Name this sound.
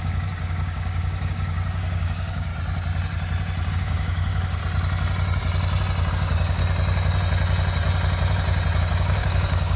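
motorcycle engine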